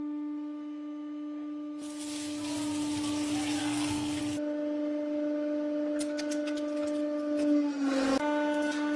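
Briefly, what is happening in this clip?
Hydraulic press pump humming steadily at one pitch while the ram crushes things.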